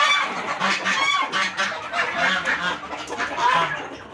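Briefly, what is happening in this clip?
A mixed flock of domestic poultry calling, with geese honking most prominently: many short calls overlap throughout.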